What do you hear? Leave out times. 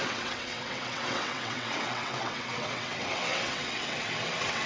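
Vintage Tri-ang OO-gauge model locomotive running round the track.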